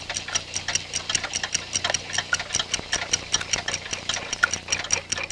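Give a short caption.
A clock ticking faintly in a rapid, even rhythm, with a steady low hum underneath.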